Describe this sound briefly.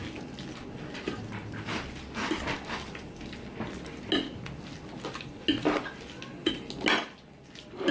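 Cutlery clinking and scraping against ceramic plates and glassware while eating, in irregular sharp clicks and taps.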